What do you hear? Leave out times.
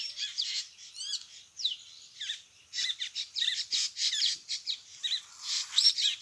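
Many small songbirds chirping and twittering at once.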